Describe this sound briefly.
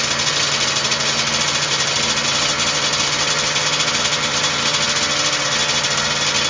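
1989 Honda NSR500's 500 cc two-stroke V4 idling steadily on its stand.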